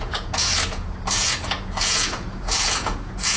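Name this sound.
ratchet wrench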